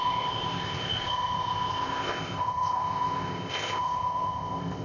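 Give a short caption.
Subway door-closing warning.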